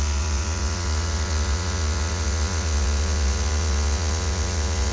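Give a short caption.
EMF Lowballer 12-inch subwoofer playing a very loud, steady low bass tone during an SPL run, which the meter reads as 149.9 dB at 744 watts.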